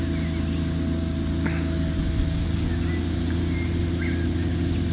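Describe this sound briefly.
Steady low motor hum with even overtones, and a few faint bird chirps.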